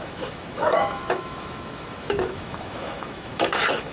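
Sharp metal clicks and knocks from a 12-inch Chicago Electric double-bevel sliding compound miter saw being handled as its head is tilted on the bevel, with the saw switched off. A few of the knocks ring briefly, and a quick rattle of clicks comes near the end.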